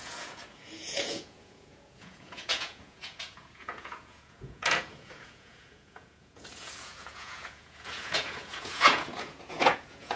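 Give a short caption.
Tabletop craft handling: a bundle of wooden skewers set down on a wooden table with light clicks and knocks.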